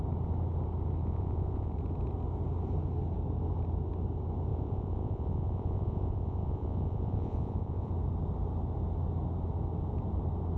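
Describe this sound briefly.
Steady cabin noise of a De Havilland Dash 8 Q400 turboprop airliner in flight: an even, deep drone from its two propeller engines under a rushing hiss.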